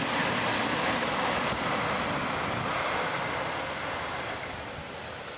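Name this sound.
crossing bell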